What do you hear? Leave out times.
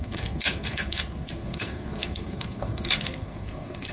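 Schlage 707 doorknob lockset being handled and worked: a run of sharp metallic clicks and rattles from its brass parts, with a few dull knocks against the mat.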